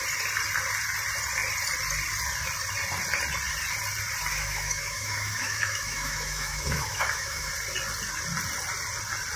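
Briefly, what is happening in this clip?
Burger patties sizzling faintly and steadily on an electric grill plate, with a few light taps as buns are set down on it.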